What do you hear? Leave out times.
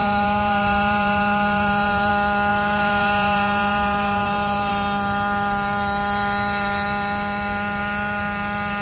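eirobotix D130 X4 hybrid quadcopter, internal-combustion and electric, flying: a steady hum that holds one pitch throughout.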